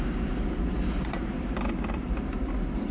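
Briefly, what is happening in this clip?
Distant road traffic driving over a railroad grade crossing: a low, steady rumble with a few faint clicks.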